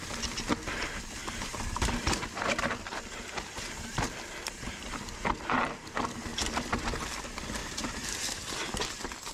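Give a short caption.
Mountain bike rolling fast down dirt singletrack: tyres on dirt and leaves, with the bike's frame and drivetrain rattling and knocking over bumps, and wind on the microphone.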